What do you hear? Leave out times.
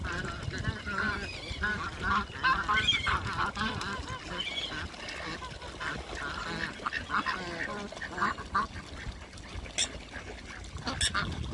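A mixed flock of ducks and geese calling.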